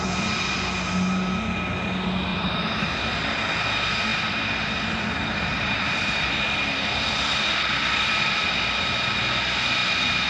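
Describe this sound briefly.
Steady whine of an aircraft engine running, several high steady tones over a low hum and a rushing hiss.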